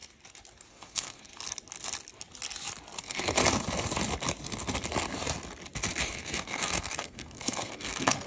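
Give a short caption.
Thin tissue wrapping paper crinkling and rustling as it is folded back and handled.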